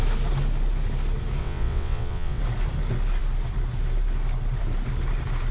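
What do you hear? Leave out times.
Off-road vehicle driving slowly along a muddy lane: a steady low rumble of engine and tyres, with wind buffeting the microphone.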